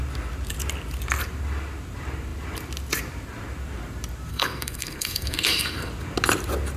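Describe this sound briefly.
Clear slime being squeezed out of a thin plastic jar: scattered sharp clicks and crinkles from the plastic.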